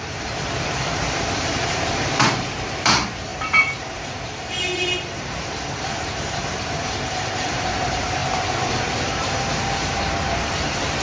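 Butchering at a wooden tree-stump chopping block in a meat shop: two sharp knocks a little over one and a half and two and a half seconds in, and a lighter one soon after, over a steady background din with a faint hum. A short high toot sounds about four and a half seconds in.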